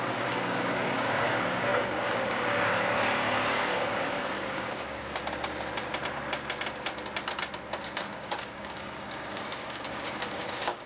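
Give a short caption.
A test rig's motor runs under load, pulling against a Cascade Toboggan Model 200 rescue toboggan. Its shell and frame crackle and creak continually as they deform.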